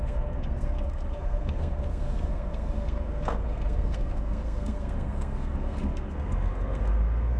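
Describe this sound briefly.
A car driving along a highway.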